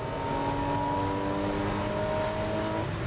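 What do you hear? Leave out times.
Porsche 986 Boxster S's 3.2-litre flat-six engine under racing load, heard from inside the cabin with road and wind noise.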